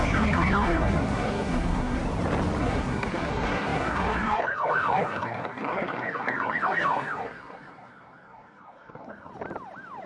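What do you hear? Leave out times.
Emergency vehicle siren on its fast yelp setting, sweeping rapidly up and down in several spells, over a steady rumble of engines and traffic.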